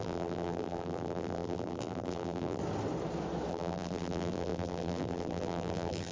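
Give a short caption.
Wheels of a heritage passenger coach rolling over the track, heard through an open droplight window as a steady rumble.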